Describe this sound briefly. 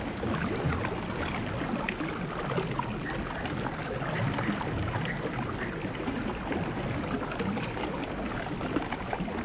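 Shallow river water running over rocks and stones: a faint, steady babble of small ripples and splashes.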